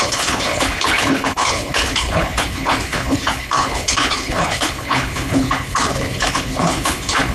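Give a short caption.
Cowboy CB-4500 heavy-duty leather sewing machine stitching thick leather with heavy thread.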